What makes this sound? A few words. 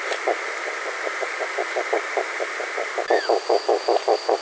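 animal call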